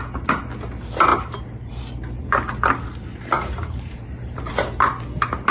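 Light clicks and knocks of plastic connectors and tubes, about a dozen at irregular intervals, as the legs are pushed onto the connectors of a portable fabric closet's tube frame.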